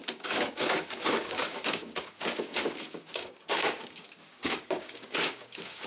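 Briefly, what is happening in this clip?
A box cutter slicing along the packing-taped seam of a large cardboard box, with irregular scratching, scraping and crackling of tape and cardboard as the blade is drawn and the flaps are pulled apart.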